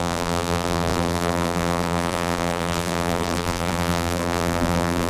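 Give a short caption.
Ocean surf.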